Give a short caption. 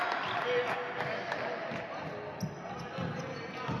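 A basketball being dribbled and bouncing on a wooden gym court during play, with indistinct voices of players and onlookers echoing in the hall.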